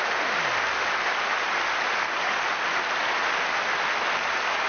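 Large studio audience applauding, a dense and steady clapping.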